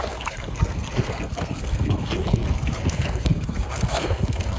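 Wind buffeting the microphone over choppy water, with water sloshing and lapping at the surface; a stronger gust comes just before the end.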